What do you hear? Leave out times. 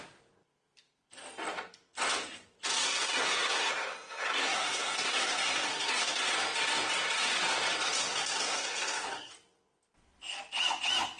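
Cordless drill boring through a truck's sheet-metal battery-box panel: two long runs of the motor under load with short pauses between.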